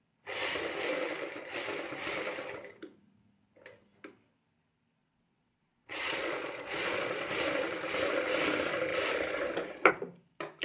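Black domestic sewing machine running in two stretches of stitching, about two and a half and four seconds long, with a pause between. A few short clicks come near the end.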